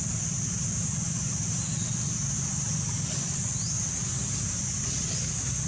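Steady outdoor background noise: a continuous high-pitched drone over a low rumble, with a few faint short chirps.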